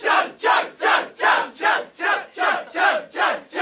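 A group of voices chanting 'chug' in a steady rhythm, about two and a half shouts a second, urging someone to drink a bottle of beer in one go.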